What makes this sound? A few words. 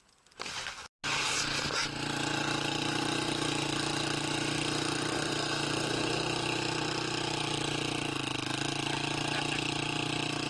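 quad bike engine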